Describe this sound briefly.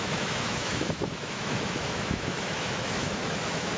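Heavy storm surf: a continuous loud wash of breaking waves crashing into a rocky cove and against a sea wall, with strong wind buffeting the microphone.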